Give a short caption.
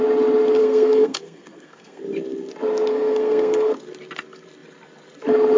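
Twin-tub washing machine in its wash cycle.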